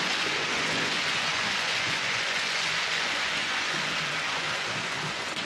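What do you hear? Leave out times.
H0-scale model EU44 electric locomotive and passenger coaches running on model track, the wheels rolling over the rails in a steady hiss with a faint low rumble.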